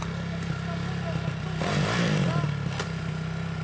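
Off-road dirt bike engine running steadily, then briefly revving louder about two seconds in.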